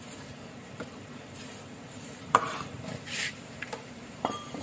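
Metal clanks and scrapes from a Toyota Agya's removed rear brake drum being handled and put down: one sharp clank about two and a half seconds in, a brief scrape, then another knock near the end that leaves a short ringing tone.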